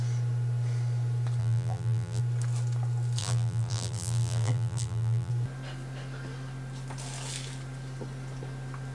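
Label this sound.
cutlery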